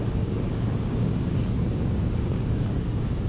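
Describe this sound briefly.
Wind rushing over the microphone, steady and unbroken, over the low drone of a Honda CBR1100XX Blackbird's inline-four engine cruising at an even speed.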